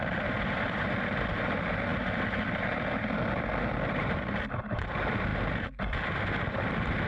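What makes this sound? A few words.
skis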